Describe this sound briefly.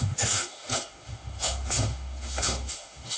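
Metal spoon clinking and scraping against a cooking pot while cooked squid rings are stirred: about ten sharp, irregular clinks.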